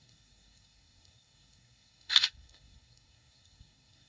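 A DSLR camera's shutter firing once, about two and a half seconds in: a sharp click with a fainter second click just after. It is the camera's timed interval shot, taken every 20 seconds.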